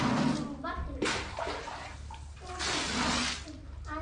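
A stream of water pouring and splashing onto a heap of gravel, wetting the aggregate for a concrete mix. It comes in two bursts, one at the start and another about three seconds in.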